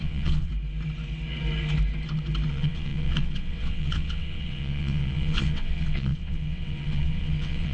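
Komatsu PC28 mini excavator's diesel engine running steadily, heard from the operator's seat while the boom and bucket are worked on the hydraulic levers. Scattered light clanks and knocks sound over the drone.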